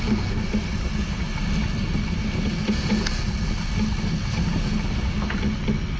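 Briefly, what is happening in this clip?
Steady low rumble of a sport-fishing boat's engines running under way, with the wash of the wake and wind buffeting the microphone.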